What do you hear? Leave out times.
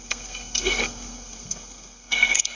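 A faint steady buzzing hum runs throughout, with a few soft clicks.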